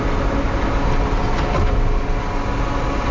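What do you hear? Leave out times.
Tractor engine running steadily.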